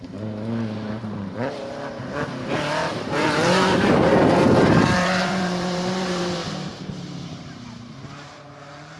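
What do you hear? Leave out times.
Volkswagen rally car racing past on a gravel stage, its engine revving hard and climbing in pitch through gear changes.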